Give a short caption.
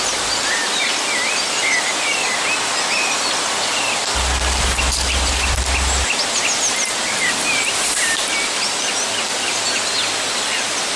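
Outdoor woodland ambience: small birds chirping faintly over a steady hiss.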